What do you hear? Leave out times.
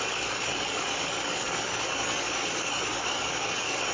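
Small Ninja food chopper running with its motor top pressed down, blending chickpeas and tahini into hummus.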